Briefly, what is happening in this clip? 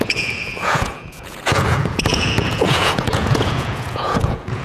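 Basketball dribbled hard on a hardwood gym floor, a run of sharp bounces.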